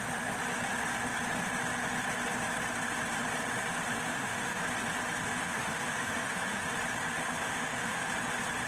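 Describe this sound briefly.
CNC-converted Logan 12-inch lathe turning a pulley blank, its carbide insert cutting metal with a steady whine.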